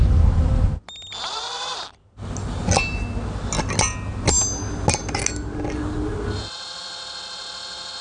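A hammer tapping a steel centre punch into a thin brass blank resting on stone: five sharp metallic taps, each ringing briefly. About a second after the last tap a small electric drill starts and runs steadily as it bores the brass.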